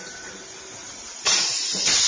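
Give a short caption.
Automatic rotary tube filling and sealing machine running.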